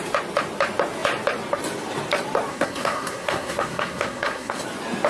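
Cleaver chopping fast and evenly, mincing a pile of ingredients: a run of sharp knocks at about four strokes a second.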